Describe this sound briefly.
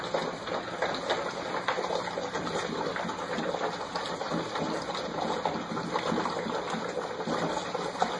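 A litter of puppies eating together from one shared bowl, lapping and slurping: a steady, dense run of small wet licking clicks.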